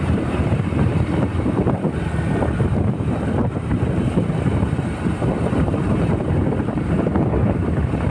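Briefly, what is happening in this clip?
Wind buffeting the microphone, mixed with engine and road noise from a motorbike being ridden at a steady speed.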